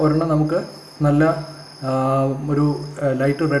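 A man speaking (Malayalam narration), with a thin, high-pitched trill in the background that comes and goes.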